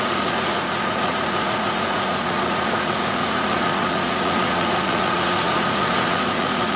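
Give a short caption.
Outboard boat motor running steadily under way, with a rush of wind and water.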